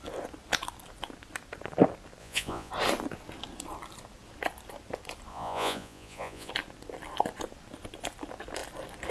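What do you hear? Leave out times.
Close-miked eating: bites into a cream-dipped pastry and a soft bread roll, with chewing, wet mouth sounds and irregular clicks. A few louder noisy bursts stand out.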